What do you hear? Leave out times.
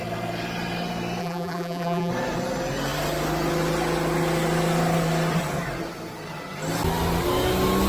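Unimog truck engine running under steady load as the truck drives through sand.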